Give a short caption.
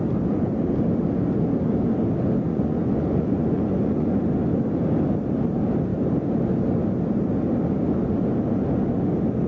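Steady cabin noise of a jet airliner in flight, the engines and rushing air heard from a window seat inside the cabin, even and unbroken.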